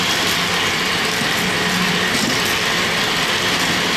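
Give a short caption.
K'nex ball machine running: a steady whirring clatter of motor-driven plastic gears and lifts with a low hum, and balls rolling along plastic tracks, with scattered sharp clicks.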